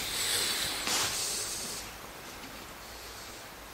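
Two faint breaths close to the microphone in the first two seconds, then near silence: room tone.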